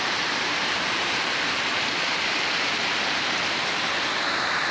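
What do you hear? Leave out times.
Heavy rain pouring steadily.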